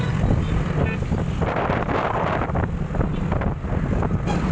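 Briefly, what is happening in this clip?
Wind buffeting the microphone and road noise from riding a two-wheeler through city traffic, with a heavy low rumble throughout.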